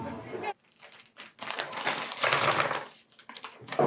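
A short bit of speech, then plastic snack wrappers crinkling as they are handled for about a second and a half.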